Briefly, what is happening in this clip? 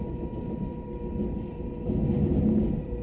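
Electric suburban train running along the track, heard from the driver's cab: a steady rumble of wheels on rail with a constant high hum.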